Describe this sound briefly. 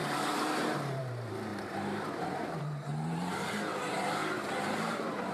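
An off-road 4x4's engine working under load, its pitch falling and rising again several times as the revs drop and pick up, with steady stretches between.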